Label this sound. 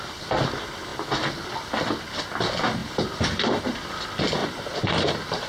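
footsteps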